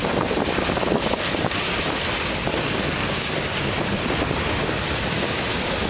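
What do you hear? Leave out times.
A Union Pacific freight train's boxcars and refrigerator cars rolling past close by, their steel wheels rumbling and clicking steadily on the rails.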